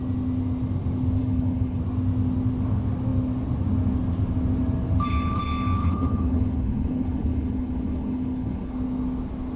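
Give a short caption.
Inside a Siemens S200 light rail car with Siemens IGBT-VVVF motors.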